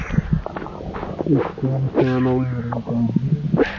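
A man speaking in short phrases outdoors, including one drawn-out vocal sound near the middle, over soft scattered steps and scuffs on wet, muddy ground.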